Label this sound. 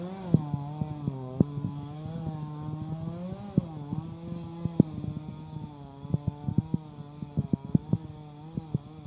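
chainsaw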